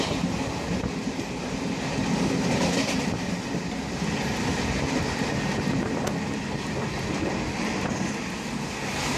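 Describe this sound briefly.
Indian passenger train running, heard from inside the coach: a steady rumble and rattle with occasional clacks of the wheels over rail joints.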